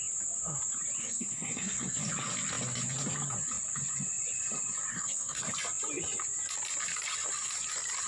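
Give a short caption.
Insects droning in one steady high-pitched note, with scattered light clicks over it.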